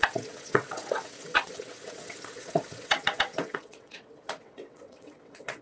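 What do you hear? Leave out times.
Cooking at a stove: spoons stirring, scraping and clinking against metal pots and a cast-iron frying pan, in scattered knocks and scrapes.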